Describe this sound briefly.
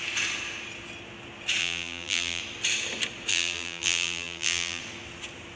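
Hammer blows on metal.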